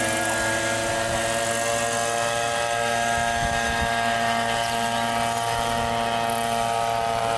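TSK radio-controlled model helicopter flying low past, its engine and rotor giving a steady, droning whine.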